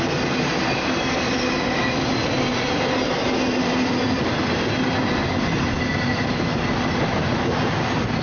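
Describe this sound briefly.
Cars of a Norfolk Southern intermodal freight train, double-stack container cars and trailers, rolling steadily past: continuous wheel-on-rail noise with a steady hum and faint high-pitched whines.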